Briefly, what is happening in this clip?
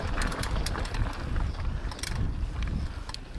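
Mountain bike riding a dry dirt trail, heard from a handlebar-mounted camera: a steady low rumble of tyres on dirt and wind on the microphone, with frequent ticks and rattles from the bike over the bumps.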